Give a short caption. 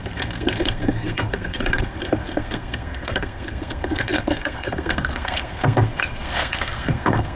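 Hammer striking a wood chisel to chop a mortise into a timber beam.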